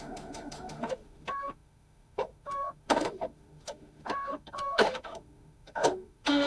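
Sewing machine stitching a seam in short runs: a quick train of needle clicks in the first second, then scattered clicks and brief bursts of stitching, with a longer run near the end.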